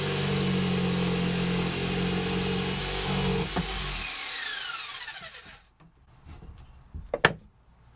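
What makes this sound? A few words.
power saw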